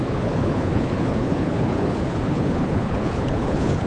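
Steady rushing noise of wind and river water, with no distinct event standing out.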